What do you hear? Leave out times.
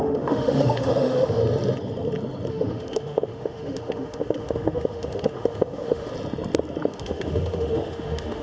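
Underwater gurgling and bubbling of a scuba diver's exhaled breath.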